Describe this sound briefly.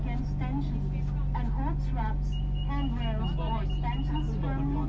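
Inside a BTS Skytrain car standing at a station: a steady low hum from the car's equipment.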